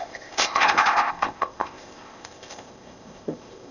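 Metal hand tools clinking and clattering as they are handled during marking-out of wood. There is a short burst of clatter about half a second in, then a few scattered clicks.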